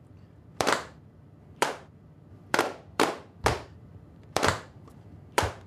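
Single sharp hand claps, about seven of them, roughly one a second and unevenly spaced, each ringing briefly.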